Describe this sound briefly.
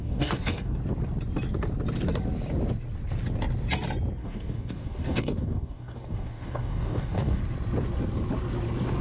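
Knocks and clatter of gear being handled on a fiberglass skiff's deck over wind and water noise.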